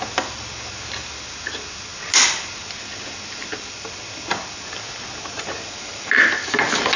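Scattered small clicks and taps of screws being taken out of the plastic base of a Walthers model-railway transfer table and set down on a plywood board. There is a sharp click about two seconds in and a burst of louder clicks near the end.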